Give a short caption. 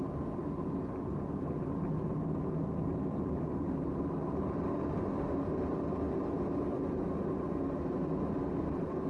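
Car interior sound picked up by a dashboard camera.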